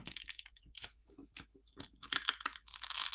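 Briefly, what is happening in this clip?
Battery adhesive pull tab being peeled from under a smartphone's lithium-ion battery to free it from the midframe: scattered small clicks.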